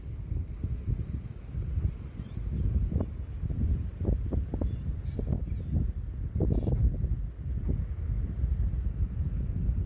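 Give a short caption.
Wind buffeting the camera microphone: a steady low rumble with gusty swells and thumps.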